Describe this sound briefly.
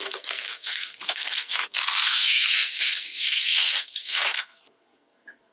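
Cardboard keyboard box and its packaging handled during unboxing: the box opened and the keyboard pulled out, a quick run of rustling, scraping and crinkling.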